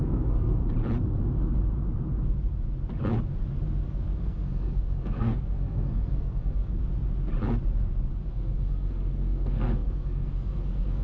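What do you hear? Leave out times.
Steady low rumble of a car driving on a wet road, heard from inside the cabin.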